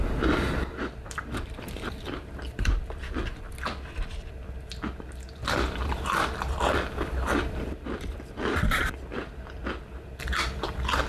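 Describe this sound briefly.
A person biting and chewing crunchy food.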